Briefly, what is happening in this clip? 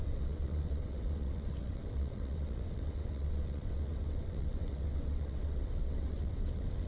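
Jeep Wrangler driving along a dirt trail: a steady low rumble of engine and tyres.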